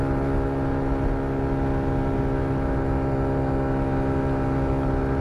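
TVS XL100 moped's single-cylinder four-stroke engine running at a steady pitch, held near full throttle at highway speed, with wind rumble on the microphone.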